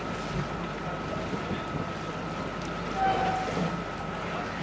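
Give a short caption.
Boat engine noise with wind and choppy water.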